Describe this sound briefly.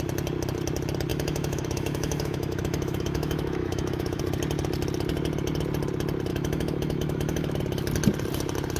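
Farmertec Holzfforma G372XP two-stroke chainsaw idling.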